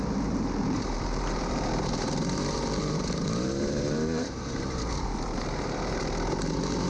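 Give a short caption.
Honda CR250 single-cylinder two-stroke motocross engine revving hard under way.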